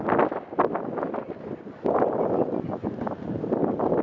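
Gusty wind noise on the microphone, surging and easing in uneven bursts.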